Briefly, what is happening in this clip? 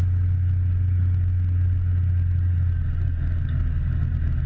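Motorcycle engine heard from the rider's seat while riding, with a strong low rumble of wind and road.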